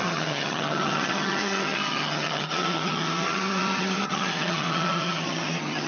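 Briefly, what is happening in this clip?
Several Yamaha cadet-class racing karts with small two-stroke engines running on the track together. Their overlapping engine notes rise and fall in pitch at a steady overall loudness.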